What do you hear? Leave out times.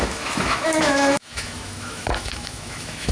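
Irregular light taps on a hardwood floor, typical of a dog's claws as it moves about.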